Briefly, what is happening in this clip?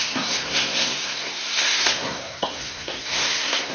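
Sauce-coated potato fries sizzling in a stainless steel wok, with repeated scraping strokes of a spatula stirring and tossing them.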